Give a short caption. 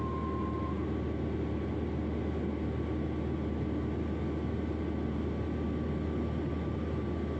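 Light aircraft's engine and propeller heard from inside the cabin, a loud, steady drone in cruise flight.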